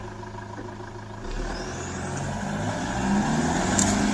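4x4 pickup truck engine idling, then about one and a half seconds in it revs up as the truck pulls away up a steep dirt track, its engine pitch climbing steadily.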